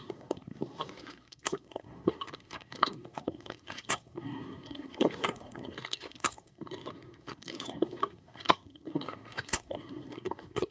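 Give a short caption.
Close-miked mouth sounds of chewing soft gummy candies.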